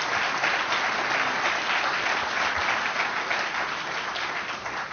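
Audience applauding, many hands clapping in a steady patter that fades away near the end.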